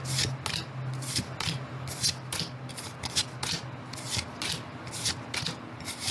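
Pokémon trading cards being flicked through one by one from a freshly opened booster pack, each card slid off the front of the stack with a short crisp swish, about two or three a second.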